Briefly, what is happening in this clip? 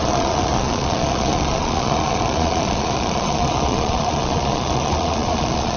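Propane burner of a hot air balloon firing, a loud steady rushing noise with a deep rumble under it.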